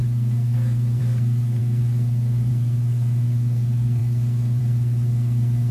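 A steady low hum, unchanging throughout, with a few faint short chirps about a second in.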